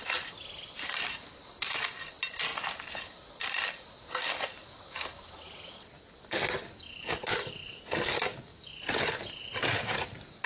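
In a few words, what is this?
hoe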